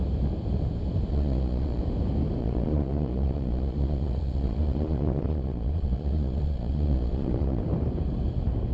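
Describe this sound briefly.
Steady rushing wind buffeting the wing-mounted camera's microphone on a tandem hang glider in flight. A faint steady high whine sits under it.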